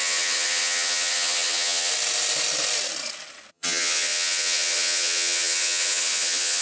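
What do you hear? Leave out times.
Corded Skil jigsaw cutting through a motorcycle's plastic side fairing panel.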